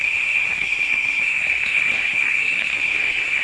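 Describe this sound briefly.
Loud, steady high-pitched howl that wavers slightly in pitch over a constant hiss, picked up by the onboard microphone of a Lama RC helicopter in flight and sent down its analog 5.8 GHz audio link; the uploader hears it as the wind howling.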